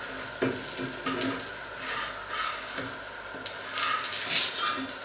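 A thin pancake sizzling in a hot frying pan, with repeated short scraping and knocking sounds as the pan is handled on the hob.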